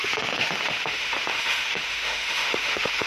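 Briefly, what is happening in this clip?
Steady rain falling on foliage and a waterlogged path, an even hiss with many sharp close drop hits.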